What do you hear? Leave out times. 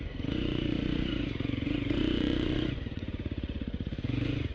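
Dirt bike engine under way, revving up and dropping off again and again, with frequent brief throttle chops as the rider works through the trail.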